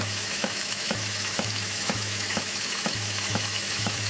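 Kitchen knife chopping an onion on a plastic cutting board, about two strikes a second, over the steady sizzle of chicken wings cooking.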